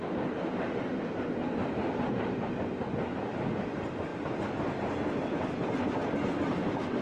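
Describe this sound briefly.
Empty double-stack intermodal well cars of a BNSF freight train rolling past close by: a loud, steady rumble with a fine clatter of wheels on rail.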